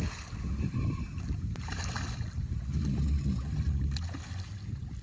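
Wind buffeting a phone microphone in an uneven low rumble, heaviest about two and a half seconds in, with light water sloshing and splashing around a small skiff.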